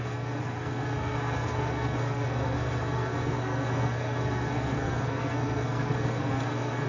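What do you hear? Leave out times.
Atlas metal lathe switched on after a couple of clicks.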